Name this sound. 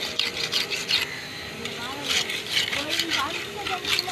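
fish scaling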